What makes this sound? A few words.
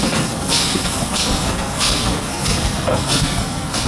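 steam locomotive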